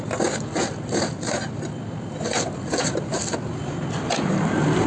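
Kitchen knife chopping a red onion on a steel plate: sharp taps of the blade striking the metal, four in quick succession, then a few more spaced out over the next few seconds.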